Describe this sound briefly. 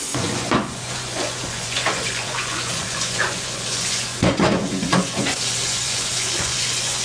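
A kitchen knife chopping zucchini and yellow squash on a wooden cutting board, with scattered sharp knocks of the blade on the board.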